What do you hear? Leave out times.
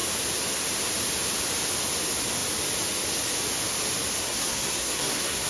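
Steady rush of a waterfall, an even unbroken roar of falling water.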